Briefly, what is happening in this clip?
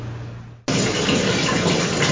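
Hot water pouring from a bath spout into a tub as the bath is filled.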